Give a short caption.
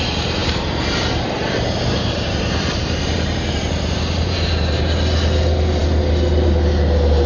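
Oxy-fuel cutting torch running steadily as it cuts through steel plate.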